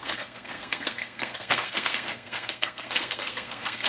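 Clear plastic sleeves crinkling and rustling in the hands as embroidered patches are handled, a run of quick, irregular crackles.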